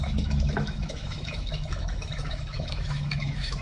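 Hand trigger spray bottle spritzing liquid onto an orchid's bare roots and leaves, in faint short hisses over a low steady hum.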